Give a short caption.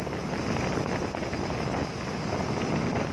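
Wind rushing over the microphone of a moving motorbike, with the rumble of the bike and its tyres underneath.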